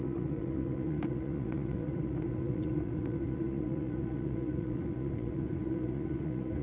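Steady jet-engine hum and cabin drone inside a Boeing 737-800 as it taxis on low engine power, with a few faint steady tones and light ticks. Near the end there is a brief low rumble.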